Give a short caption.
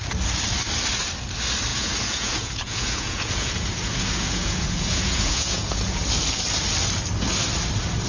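Crackling and rustling of dry leaves, mulch and plant leaves as an RC rock-crawler truck pushes through garden foliage. The hiss swells and fades in several waves over a steady low rumble.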